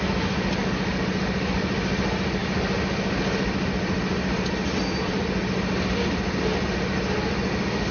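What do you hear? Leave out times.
Freight train of grain hopper wagons rolling past: a steady rumble and rattle of wagons and wheels on the rails, with scattered clicks.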